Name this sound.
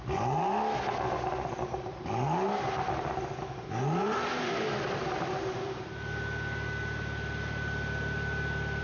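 car exhaust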